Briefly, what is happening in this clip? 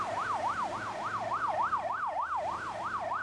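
Fire engine siren in yelp mode.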